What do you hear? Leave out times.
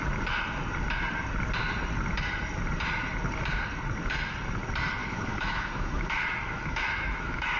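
Helicopter rotor wash and wind buffeting the microphone in a steady heavy rumble.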